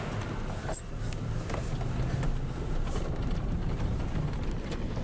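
In-cabin rumble of a 2016 Chevrolet Tahoe driving over a rough dirt track: steady low engine and tyre noise, with a couple of knocks about a half and one and a half seconds in.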